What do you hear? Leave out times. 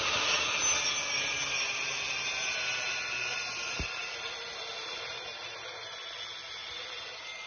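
Cordless angle grinder spinning up and cutting a V-notch into square steel tubing. It runs as a steady high whine whose pitch slowly falls as it cuts.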